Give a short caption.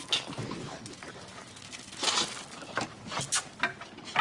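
American Bully dogs moving about, with a steady scatter of short knocks and scuffs from paws and footsteps on a wooden deck.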